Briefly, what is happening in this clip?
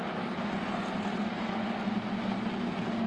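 A pack of hobby stock race cars running at speed together, a loud, steady drone of engines whose pitch wavers as the cars circle.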